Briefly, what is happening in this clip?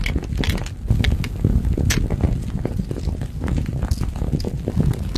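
Pills being pressed out of plastic blister packs: irregular crackling of the plastic with sharp clicks and pops as the foil gives way.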